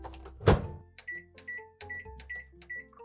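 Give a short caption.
Samsung microwave oven.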